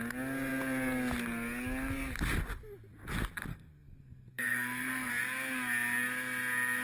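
Two-stroke mountain snowmobile engine running at high revs through deep powder, with a loud thump about two-thirds of the way through as the sled lurches. The engine sound drops away for about two seconds, then comes back at steady high revs.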